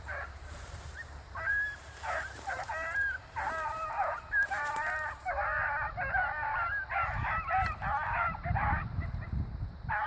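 Several young hounds baying together, their drawn-out calls overlapping and coming thicker and louder from about one and a half seconds in, as a pack in full cry does.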